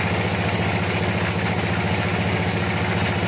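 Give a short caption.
Bandsaw mill running steadily, its band blade cutting lengthwise through an old teak log.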